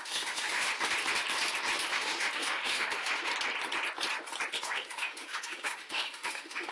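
A small audience applauding, a dense patter of hand claps that starts suddenly and thins out to scattered individual claps near the end.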